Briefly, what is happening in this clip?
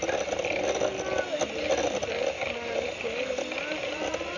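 Electric mixer running, its beaters working cookie batter in a bowl, with a voice singing over it.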